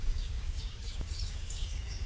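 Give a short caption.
Many small birds chirping continuously: short, high-pitched chirps overlapping throughout, over a steady low rumble.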